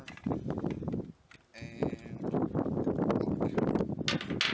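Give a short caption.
Wind buffeting the microphone in strong low gusts, with scattered sharp clicks and knocks of a hand tool working on the rifle as its barrel is torqued back in.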